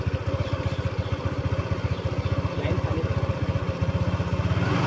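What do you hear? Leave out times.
Small petrol scooter engine running at a fast, even idle just after being restarted with fresh petrol.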